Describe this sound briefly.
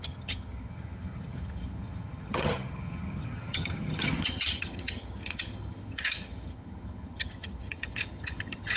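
Sharp metallic clicks and clacks of an antique mortise lock and its bit key being handled and worked.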